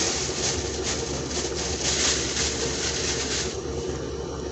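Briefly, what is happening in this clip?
Thin plastic bag crinkling and rustling as grated coconut is squeezed and shaken out of it into a plastic basin.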